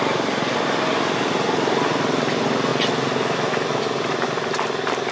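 An engine running steadily, with a few light clicks in the second half.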